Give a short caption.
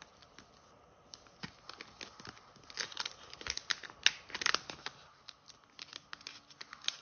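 Foil trading-card pack crinkling in the hands and being torn open by hand.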